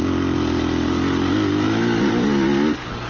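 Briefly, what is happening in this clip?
Off-road enduro motorcycle engine revving hard in repeated surges and easing off between them as the bike is ridden over the course.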